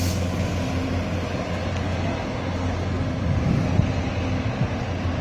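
Diesel engines of a Taiwan Railways DR3100 diesel multiple unit running with a steady low drone.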